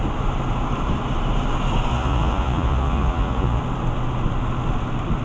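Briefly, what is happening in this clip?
Steady road noise inside a moving car's cabin on a rain-soaked freeway: tyres hissing on wet pavement and rain on the car, over a low, even engine hum.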